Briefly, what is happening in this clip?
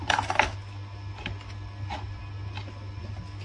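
Two baby macaques scuffling on a plastic toy dump truck: short bursts of clattering knocks and rattles.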